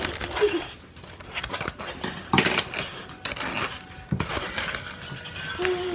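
A plastic bag rustling and crinkling as it is handled, in irregular bursts, loudest between about two and three seconds in.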